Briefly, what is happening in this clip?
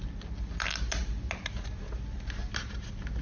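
Scattered small plastic clicks and taps as flat ribbon cables are pressed and seated into their connectors on a car stereo head unit's display board, over a faint low hum.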